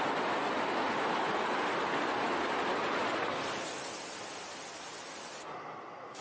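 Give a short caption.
Water from a small spring-fed waterfall rushing and splashing close to the microphone, a steady loud hiss.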